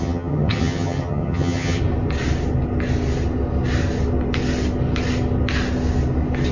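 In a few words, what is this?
hair brush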